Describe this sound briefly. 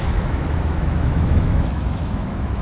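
Steady low rumble of outdoor background noise with a faint hiss, and no distinct event in it.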